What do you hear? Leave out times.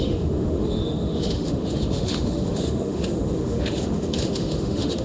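Outdoor riverside ambience.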